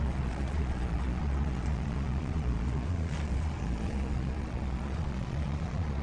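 Steady low rumble of road traffic, with a faint click about three seconds in.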